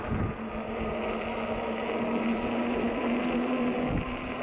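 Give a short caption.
Ecotric 48 V fat-tire e-bike under way on pavement.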